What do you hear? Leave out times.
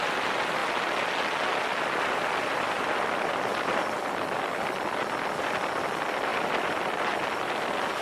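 DJI Phantom 4 quadcopter's motors and propellers running steadily in flight, a loud even whir heard from a camera mounted just beneath the drone, with faint whining tones that shift in pitch now and then.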